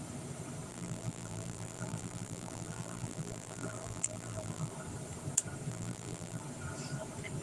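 Plastic toy parts clicking sharply twice, about four and five and a half seconds in, over a steady low rumble.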